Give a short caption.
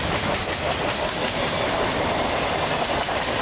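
Freight cars of a long mixed freight train, boxcars, flatcars and tank cars, rolling steadily past: a continuous rumble of steel wheels on rail with the clickety-clack of the wheels over the rail joints.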